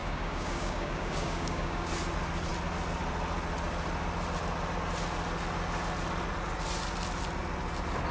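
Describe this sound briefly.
Harvest machinery running: the steady drone of a combine harvester's and a tractor's diesel engines under a loud rushing noise.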